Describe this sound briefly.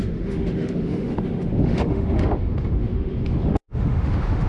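Strong northeasterly wind buffeting the microphone: a steady low rumble with a few faint clicks.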